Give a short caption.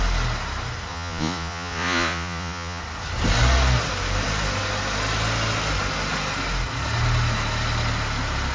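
The 1.5-litre four-cylinder petrol engine of a 2006 Mercedes-Benz A150 (W169) running as the car creeps up onto car ramps, revving up in a few short surges under load.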